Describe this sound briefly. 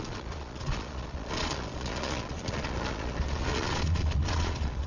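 Peat-based potting mix pouring out of a plastic bag onto a tarp.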